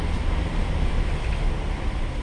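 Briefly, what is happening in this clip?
Jeep driving slowly over a rough dirt trail.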